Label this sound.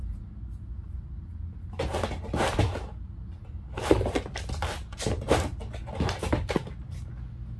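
cat paws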